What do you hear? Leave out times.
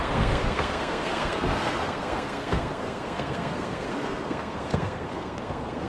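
River rapids rushing and splashing close around a kayak, with wind buffeting the microphone and a few short splashes along the way.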